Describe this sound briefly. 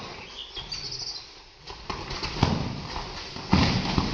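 Players' shoes squeaking and feet thudding on a sports-hall court during a kabaddi raid.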